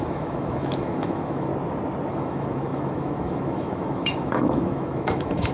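A few sharp small clicks and taps as a screwdriver works on a small relay's parts, the loudest about four and a half seconds in, over a steady background hum.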